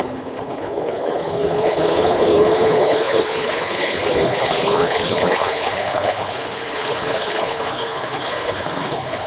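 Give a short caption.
Model trains running along a model railway layout: the rattle of small wheels over the track and the hum of the locomotive motors, swelling as stock passes close.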